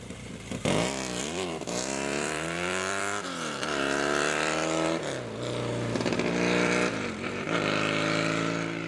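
Yamaha XS650 motorcycle's 650 cc parallel-twin engine accelerating hard, passing close at the start, then its revs climbing and dropping several times before settling into a steadier run near the end.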